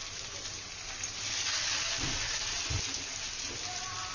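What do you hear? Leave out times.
Chicken seekh kebabs shallow-frying in hot oil in a non-stick pan, sizzling steadily.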